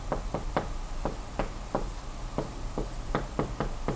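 Dry-erase marker tapping and stroking on a whiteboard as letters and bonds are written: a faint series of short, irregular ticks, about eleven in four seconds.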